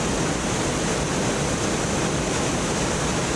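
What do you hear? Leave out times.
Water gushing steadily from a weir outlet and crashing into the churning river below, a loud, even rush.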